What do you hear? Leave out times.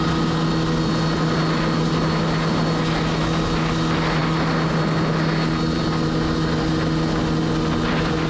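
Jet ski engine and jet drive running at a steady cruising speed: a constant, unchanging engine hum over a rushing noise.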